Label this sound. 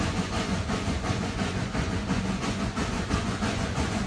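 steam locomotive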